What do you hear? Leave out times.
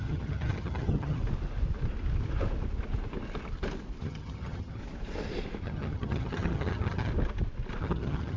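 Wind buffeting the microphone during a mountain-bike descent on a wet trail, a heavy low rumble. Over it, a Cannondale Moterra LT2 mountain bike's tyres and frame clatter over the rough ground in a steady run of knocks and rattles.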